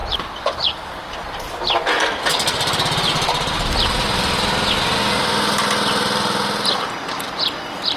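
Walk-behind trencher's small gas engine running steadily as the machine is brought down a ramp off a trailer. The engine comes in about two and a half seconds in and eases off near the end, after a few metal knocks at the start.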